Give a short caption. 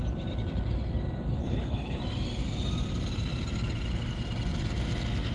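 Tamiya Blackfoot electric RC monster truck driving.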